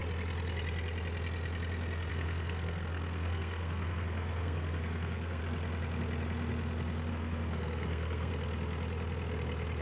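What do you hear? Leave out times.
Powertrac Euro 55 tractor's diesel engine running steadily under load, driving a rotavator through wet paddy mud.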